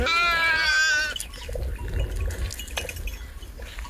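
A sheep bleating once: a single long, wavering call of just over a second at the start, then only faint background noise.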